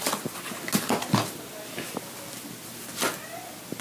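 Playing cards being handled and slapped down on a wooden floor: a few sharp, irregular clicks and slaps.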